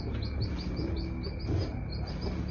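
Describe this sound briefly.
Many young chicks peeping, a quick, continuous run of short high cheeps, with a few sharp knocks of the cardboard boxes being handled.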